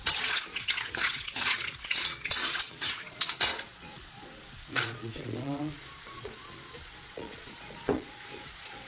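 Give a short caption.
Metal ladle stirring mussels in a metal wok, the shells clattering and the ladle scraping and knocking against the pan in a dense run of clicks.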